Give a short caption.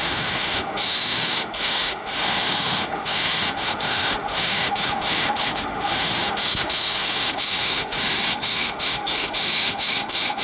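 Lathe tool cutting a spinning wooden vase blank: a rough, hissing scrape of shavings peeling off, broken by many short gaps, with a steady hum from the lathe running under it.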